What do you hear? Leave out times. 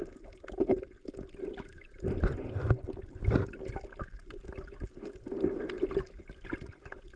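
Water gurgling and splashing, with scattered knocks and clicks and a faint steady hum underneath.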